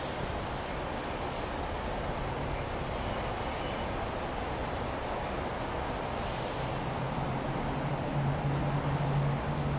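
Steady roar of motorway traffic on the viaduct overhead. In the last few seconds a low hum rises over it and grows a little louder.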